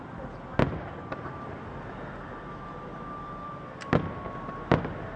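Aerial fireworks shells bursting as sharp bangs: one just as the sound begins, another about a second later, then a close pair and a last bang in the second half, over steady background noise.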